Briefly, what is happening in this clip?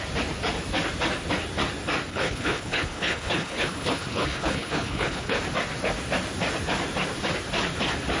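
Steam locomotive 3801, a NSW C38 class Pacific, working hard up a steep grade.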